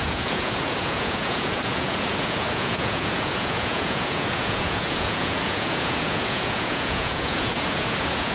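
Potato chunks going into hot refined oil in a kadai, starting a sudden loud sizzle that carries on as a steady frying hiss with crackles. The sizzle flares up again about four and a half and seven and a half seconds in.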